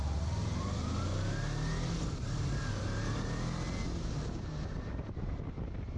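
Kawasaki Ninja 250 parallel-twin engine accelerating, its pitch rising, dropping once at a gear change about two and a half seconds in, then rising again. Near the end wind noise on the microphone takes over from the engine.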